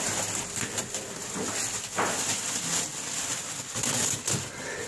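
Silver foil wrapping and cardboard packaging rustling and crinkling as a child pulls at it. Louder bursts come about two seconds in and again around four seconds.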